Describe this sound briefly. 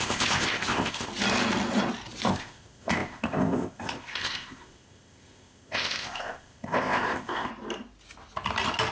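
Black injection-molded plastic 3D printer parts clattering and clicking as they are taken out of a cardboard box and set down on a tabletop.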